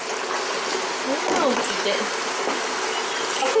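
Steady rush of running water at a penguin pool. There is a single sharp knock about one and a half seconds in.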